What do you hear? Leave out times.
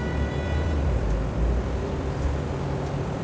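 A rubber-tyred rapidKL monorail train running along its elevated concrete beam.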